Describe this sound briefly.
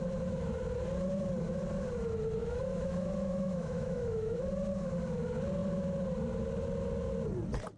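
FPV racing quadcopter's motors and propellers whining steadily, the pitch wavering up and down with throttle changes.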